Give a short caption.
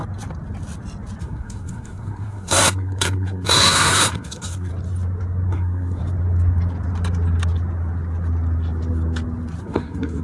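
Cordless drill run in short on-off bursts into wooden boards, its motor whining.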